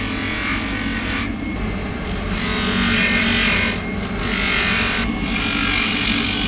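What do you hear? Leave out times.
Two sharp clicks.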